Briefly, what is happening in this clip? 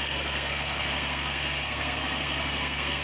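Large band sawmill running with a steady drone of motor and blade while sawing a big trembesi (rain tree) log.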